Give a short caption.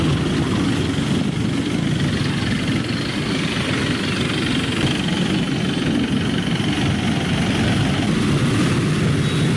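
Road traffic of cars, a pickup and motorcycles driving along a flooded road, with steady engine and road noise.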